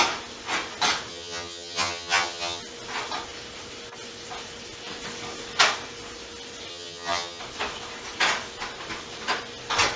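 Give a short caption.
A run of short, irregular clicks and clatters, about twenty in all.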